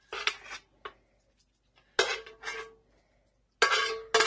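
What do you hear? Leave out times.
Metal spoon clinking and scraping against a cast-iron skillet and a glass baking dish as thick meat sauce is spooned out.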